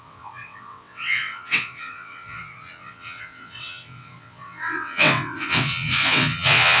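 Wire spider strainer clinking and knocking against a steel pot and scraping through the cooking water as boiled liver pieces are scooped out. It is mostly quiet with a single click for the first few seconds, then a burst of metal clinks and a watery splash about five seconds in.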